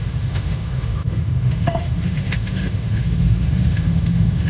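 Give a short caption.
A spoon scraping and clicking against clay pots as thick chicken korma is ladled out and spread.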